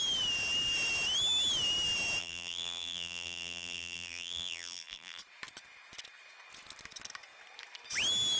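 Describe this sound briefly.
Vevor BRM-35 magnetic drill press running a twist drill bit through half-inch hot-rolled steel plate.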